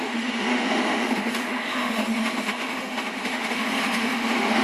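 Steady rushing rumble of a train running along rails, a film soundtrack effect heard through a television's speaker.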